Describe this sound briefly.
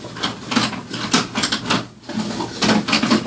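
Handling noise: rapid, irregular rustling and clicking of objects being moved about and rummaged through.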